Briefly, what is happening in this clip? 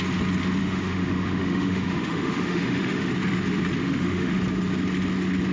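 Kubota DC70 rice combine harvester running steadily under load as it cuts and threshes rice, a steady low drone from its diesel engine and machinery.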